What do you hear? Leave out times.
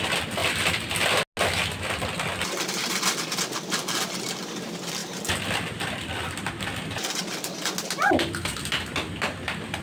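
Plastic-foil chip packets crinkling and rustling as they are torn open and handled, a dense run of small crackles.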